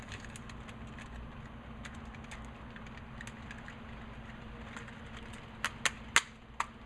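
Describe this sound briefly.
A steady low hum.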